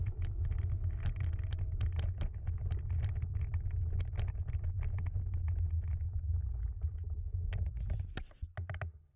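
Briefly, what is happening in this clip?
Beaster BS11 electric scooter riding over beach sand, heard from a camera mounted on it: a heavy low rumble with many knocks and rattles from the bumps, over a faint wavering whine.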